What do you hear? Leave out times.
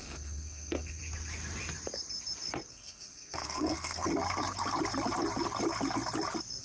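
A steady high, pulsing insect chorus runs throughout.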